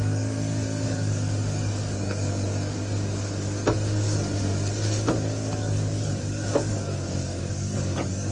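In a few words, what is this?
engine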